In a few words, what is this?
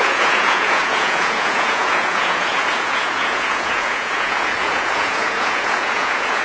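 audience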